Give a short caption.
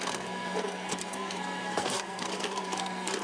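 Diesel engine of a 308 mini excavator running steadily at a constant speed, with scattered clanks and knocks.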